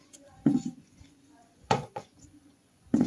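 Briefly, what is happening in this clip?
Eating sounds of a hand-eaten meal of naan and chickpeas.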